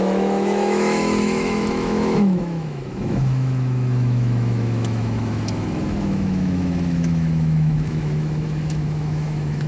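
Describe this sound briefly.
Lamborghini Gallardo LP570's V10, exhaust valves held open by a muffler bypass, heard from inside the cabin.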